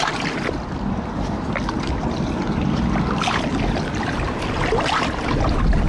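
Wind buffeting the microphone and water lapping at a rocky riverbank, the low rumble swelling about five and a half seconds in, with a few short ticks as a spinning reel is wound in.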